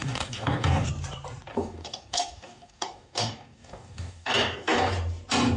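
A string of knocks, clunks and scrapes from handling a microwave oven and the plug at a wall socket, the loudest knock about half a second in.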